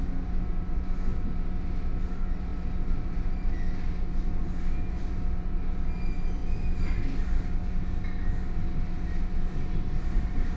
Dongshan Township, Yilan County - Local Train
from Luodong Station to Xinma Station, Zoom H4n+ Soundman OKM II
Dongshan Township, Yilan County, Taiwan, 7 November 2013, 10:31